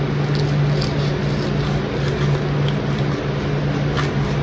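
Fillet knife cutting and scraping through a porgy fillet on a glass cutting board, separating the flesh from the skin, with faint small clicks. Under it runs a steady low hum.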